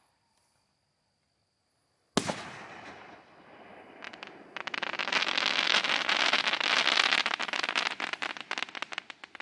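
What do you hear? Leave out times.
Aerial fireworks.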